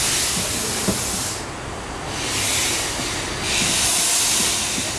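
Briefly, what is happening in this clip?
Steam hissing from a 15-inch (381 mm) gauge steam locomotive in three long bursts.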